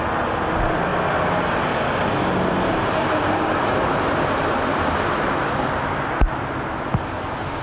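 Traffic on a flooded freeway: a semi truck and cars driving slowly through deep standing water in heavy rain, a steady rush of spray and tyre wash over a low engine hum. Two sharp clicks come near the end.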